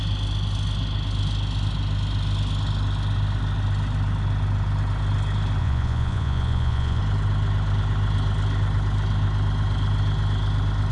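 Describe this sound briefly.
Diesel engine of a 2001 Pierce Dash fire pumper idling steadily, with a thin high whine running over it.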